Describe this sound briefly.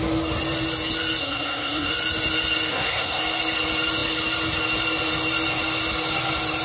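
Metal-cutting band saw running and sawing through a Dahon folding bicycle's frame tube: a steady motor hum under the hiss of the blade.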